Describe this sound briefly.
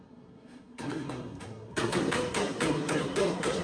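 Metal hammer blows on the sheet-metal bed of a squarebody Chevy pickup, each with a short ring. A few scattered strikes come first.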